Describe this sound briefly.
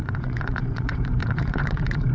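Bicycle rolling over broken, wet asphalt: a steady low rumble of the tyres, with frequent clicks and rattles as the bike jolts over cracks and potholes.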